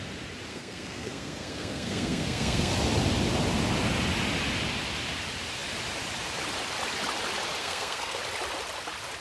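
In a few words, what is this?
waves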